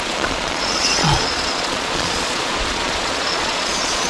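Heavy rain falling steadily on a pond's surface, a constant hiss, with a couple of brief low bumps about a second in and near the end.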